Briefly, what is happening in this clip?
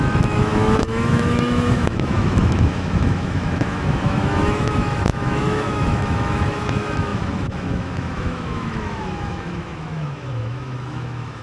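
Two-stroke snowmobile engine under way, its pitch rising and falling as the throttle is worked.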